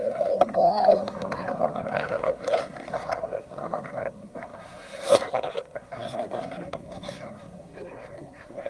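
A small digging pick scratching and tapping at a plaster toy dinosaur egg and at loose gravel: a run of short scrapes and clicks. There are a few short wordless pitched vocal sounds, the loudest near the start.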